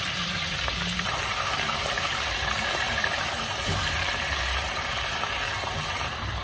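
Chopped onions and tomatoes sizzling in hot oil in a pot, stirred with a silicone spatula. The steady sizzle eases a little near the end.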